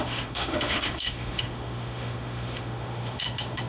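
Metal objects clinking and clanking: a few light strikes with brief ringing about a second in, then a quick run of four near the end.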